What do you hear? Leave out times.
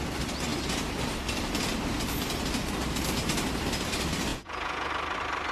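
Toy steam locomotive running along plastic track: a steady clattering rumble.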